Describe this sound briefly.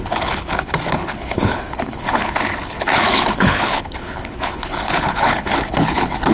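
Clear plastic food tub being handled close to the microphone: irregular plastic clicks and crinkling.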